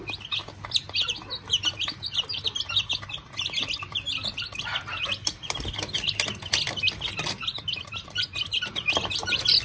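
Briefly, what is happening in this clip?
A brood of young chicks peeping continuously in high, rapid calls while feeding, with a hen's lower clucks now and then, and scattered sharp ticks of pecking at the feed bowl.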